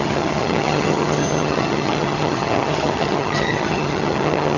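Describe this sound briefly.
Passenger coaches of a train hauled by a pair of ALCo YDM4 diesel locomotives rolling past and pulling away, a steady rumble of wheels on rail with occasional sharp clicks, slowly fading as the train recedes.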